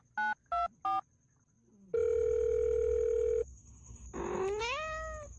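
Telephone keypad dialling tones, a quick run of short two-note beeps, dubbed onto a finger pressing a cat's face, followed by one long ring tone; then the cat meows once, rising in pitch.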